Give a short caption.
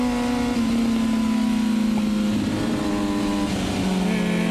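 A stock Kawasaki ZX-6R's inline-four engine running hard, heard onboard. Its pitch falls and rises several times, with short breaks as the rider changes gear and brakes and accelerates through corners.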